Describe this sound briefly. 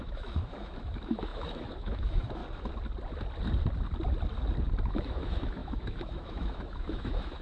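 Water splashing and lapping around an inflatable drop-stitch kayak as it is paddled across a lake, with irregular small splashes and wind rumbling on the microphone.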